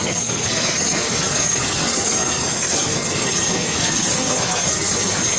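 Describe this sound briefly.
Automatic glass-bottle washing, filling and aluminium-capping monoblock running.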